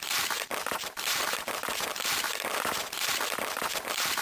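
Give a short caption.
Continuous crinkling, crackling noise, broken by several brief silences.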